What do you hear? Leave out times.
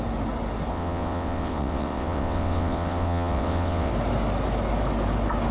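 Class 43 HST power car's diesel engine running as the train rolls slowly into the station, a steady low rumble and hum that grows louder as it comes closer.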